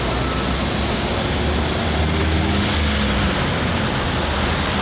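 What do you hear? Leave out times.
Street traffic noise: a steady hum of passing road vehicles.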